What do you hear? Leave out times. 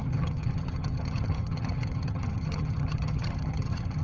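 Wind buffeting the microphone of a bike-mounted action camera at race speed, a loud, steady low rumble mixed with road-bike tyre and drivetrain noise.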